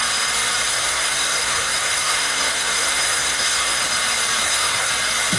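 Steady rushing noise with a faint low hum, and one brief low knock near the end.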